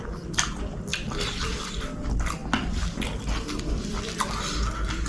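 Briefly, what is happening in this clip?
Close-miked chewing of a mouthful of chicken kottu, with many small wet mouth clicks, and fingers working through the heap of kottu between bites.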